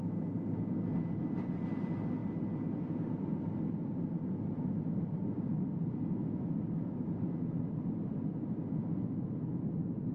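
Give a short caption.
Helicopter in flight: a loud, steady drone of engine and rotor noise with a thin high whine above it.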